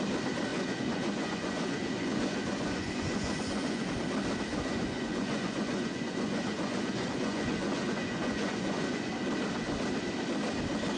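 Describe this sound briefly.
Bogie oil tank wagons of a freight train rolling past at speed: a loud, steady rumble of steel wheels running on the rails, with a thin, steady high ring over it.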